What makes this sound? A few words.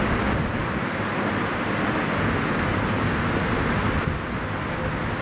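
engine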